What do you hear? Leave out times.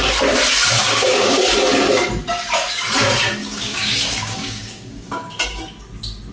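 Tap water running and splashing over a nonstick pot held in a stainless steel sink as it is rinsed.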